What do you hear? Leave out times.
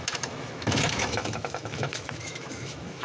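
Hand-work noise on a washing machine's spin motor: scattered clicks and knocks of tools and parts being handled.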